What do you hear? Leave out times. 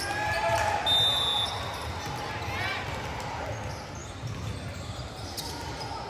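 Indistinct talk from spectators and players echoing in a large gymnasium, with a basketball bouncing on the hardwood floor as the shooter readies a free throw.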